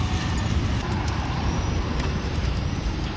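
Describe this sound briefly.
Road traffic running steadily as a low rumble, with now and then a short sharp clink or knock.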